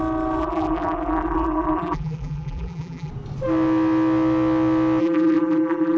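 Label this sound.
truck horn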